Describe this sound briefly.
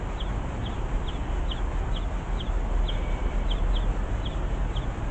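Juvenile greenfinch begging.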